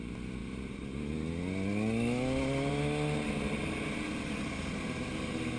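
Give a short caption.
Motorcycle engine accelerating.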